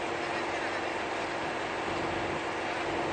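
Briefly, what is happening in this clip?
Steady hum of a boat's engine holding one constant tone, with voices talking in the background.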